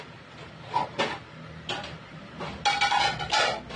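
Dishes and cutlery clattering as they are washed by hand in a sink: a few separate knocks about a second apart, then a busier run of clatters near the end, one with a brief ringing note.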